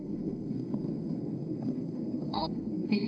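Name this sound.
spirit box app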